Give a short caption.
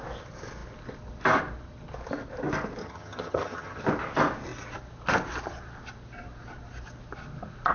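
Irregular clinks and knocks of hard objects, such as tools, being handled, over a faint steady low hum.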